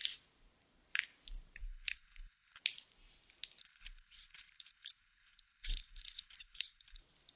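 Hands folding sticky stollen dough over a marzipan log and pressing it into shape: close, quiet squishes and crackles of the dough, with a few soft thuds as it is patted down.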